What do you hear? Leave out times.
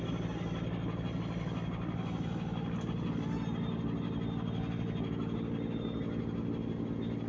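Cargo ship's engine running steadily, an even low hum.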